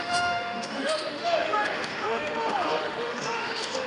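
Live basketball game sound: a basketball dribbled on a hardwood court, short squeaks, and the murmur of the arena crowd.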